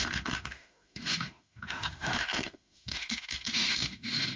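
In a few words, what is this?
handling noise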